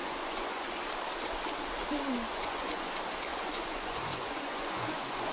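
Steady rush of a flowing stream, with faint scattered clicks over it and a brief low voice sound about two seconds in.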